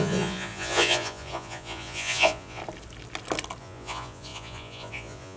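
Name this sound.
liquid pouring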